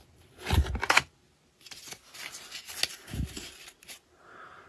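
A stack of trading cards being handled and flipped through in the hands: faint, irregular rustling of cards sliding over each other, with light clicks and a soft bump a little past three seconds in.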